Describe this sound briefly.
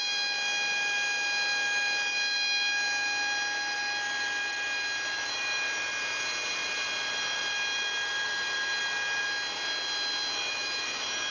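Regenerative blower with a finned cast-aluminium housing running: a steady high whine of several tones over a rushing air noise.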